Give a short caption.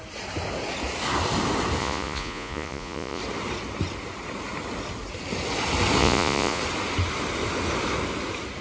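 Small waves breaking and washing up a shingle beach.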